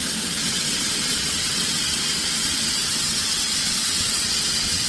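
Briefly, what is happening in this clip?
Steam locomotive venting steam.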